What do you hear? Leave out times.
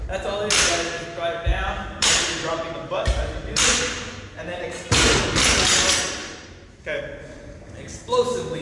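Barbell with bumper plates and a kettlebell set down on a rubber gym floor over and over during high pulls.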